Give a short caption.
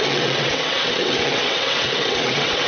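1980s Gorenje MGA M202 electric hand mixer running steadily at one speed, its twin beaters whipping cream in a plastic bowl. A constant motor whine with rapid irregular ticking throughout.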